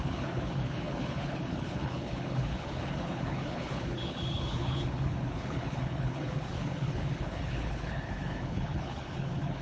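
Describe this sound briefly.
Liebherr R 974 crawler excavator's diesel engine running steadily under load as it digs and swings soil into a dump truck.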